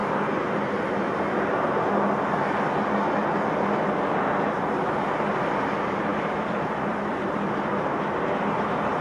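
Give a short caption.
Tugboat diesel engines running steadily under load, with a low hum and the rush of churning prop wash.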